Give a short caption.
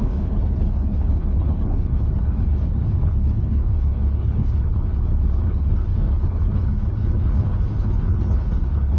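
Passenger ferry's engines running underway, heard inside the cabin: a loud, steady deep rumble with a faint steady whine above it.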